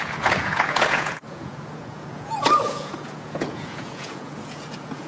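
Crowd clapping after a point, cut off suddenly about one and a half seconds in. Then comes a tennis rally on clay: sharp racket strikes on the ball about a second apart, the first with a short grunt from the player.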